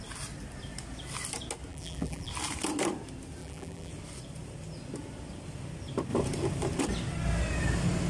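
A few sharp knocks, the loudest a close pair about three seconds in and another about seven seconds in, over a faint outdoor background. A low rumble comes in near the end.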